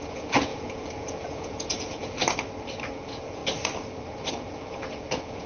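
Scattered sharp plastic clicks and taps of a toy slot car being handled and knocked against its plastic track, at irregular intervals, with a faint steady hum underneath.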